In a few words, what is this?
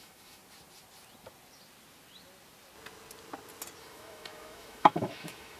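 mallet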